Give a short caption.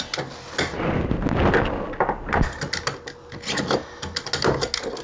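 Utility knife scraping the burrs off the freshly cut edge of a drain pipe: irregular short scratchy clicks.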